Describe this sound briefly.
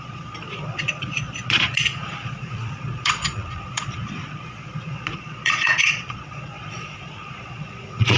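Light metallic clinks and taps at irregular intervals from thin sheet-metal fan and diffuser plates of a vacuum cleaner motor being handled and fitted together by hand.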